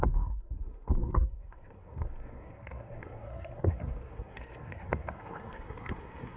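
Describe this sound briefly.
Muffled underwater sound picked up by a GoPro in its housing: water surging and sloshing steadily.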